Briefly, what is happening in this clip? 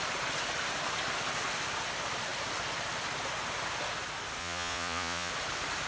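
A small stream flowing: a steady, even rushing hiss of water.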